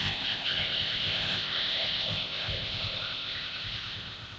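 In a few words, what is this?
tractor engine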